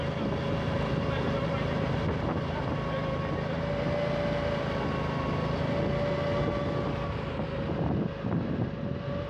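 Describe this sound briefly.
Asphalt curbing machine running steadily as it extrudes a continuous asphalt curb: a constant motor drone with a steady whine that wavers slightly in pitch.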